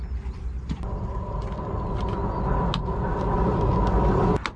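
Low rumble of a vehicle going by, swelling for a few seconds with a steady whine in it, then cutting off abruptly near the end, with a couple of sharp clicks over it.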